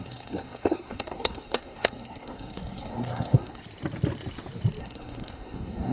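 Spinning reel being cranked to bring in a hooked fish against a bent rod, its gears and rotor giving off irregular clicks and rattles.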